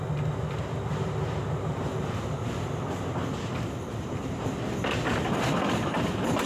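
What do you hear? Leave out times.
Diesel train hauled by the MTU-engined locomotive ALS 4153 coming in and passing right over the microphone.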